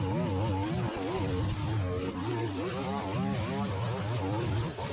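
Petrol line trimmer running at cutting speed, its engine pitch rising and falling quickly over and over as the throttle is worked and the spinning line cuts through grass.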